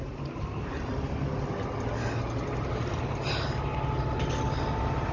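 Fire engine running steadily, a low, even engine hum that grows slowly louder.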